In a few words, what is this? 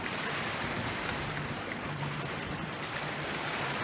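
waves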